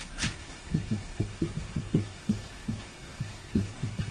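Dry-erase marker writing on a whiteboard: an irregular run of short, soft, low knocks, about three to four a second, as the strokes press on the board, after a brief scratchy sound at the start.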